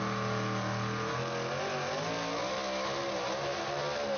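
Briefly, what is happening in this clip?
Pulling truck's engine at full throttle, holding steady high revs.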